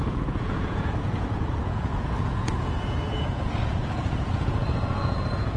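Street traffic with motorbikes and scooters running past: a steady low rumble, with one sharp click about two and a half seconds in.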